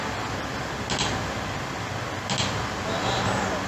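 Three faint computer mouse clicks, each a quick double tick, spaced a little over a second apart against near silence.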